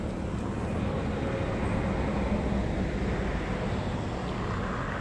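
Steady rumble of roadside traffic, swelling a little partway through as vehicles pass.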